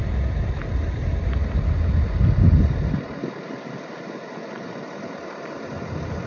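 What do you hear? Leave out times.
Heavy truck engines running.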